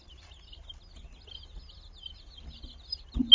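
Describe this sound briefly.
Many baby chicks peeping without a break, a dense high-pitched chorus of short cheeps. A handful of louder short sounds stand out.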